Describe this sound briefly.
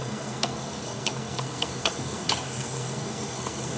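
Marinated duck meat sizzling steadily on a round tabletop barbecue grill, with a few sharp clicks of a metal spatula against the grill as the meat is stirred. A steady low hum runs underneath.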